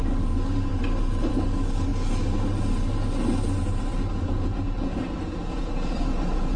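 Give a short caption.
Electric commuter train running at speed, heard from inside the driver's cab: a steady low rumble of wheels on rail with a faint steady motor tone.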